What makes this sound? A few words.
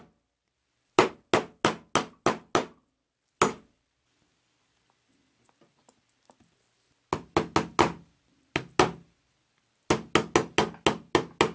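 hammer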